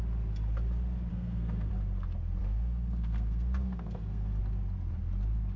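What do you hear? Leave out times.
Jeep engine working at low speed over a rutted off-road trail, its revs rising and falling, with scattered knocks and creaks from the vehicle.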